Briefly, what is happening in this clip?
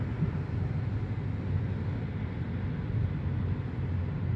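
Steady cabin road noise of a car driving at highway speed on wet pavement.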